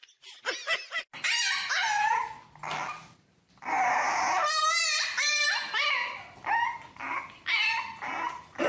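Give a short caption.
Puppy whining and yipping in a run of high, wavering cries, one after another.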